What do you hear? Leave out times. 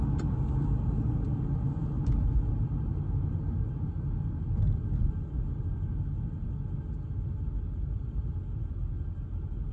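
Car on the move: a steady, low engine drone with road rumble.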